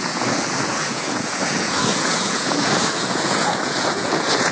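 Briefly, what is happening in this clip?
Footsteps crunching in snow over a steady rushing noise.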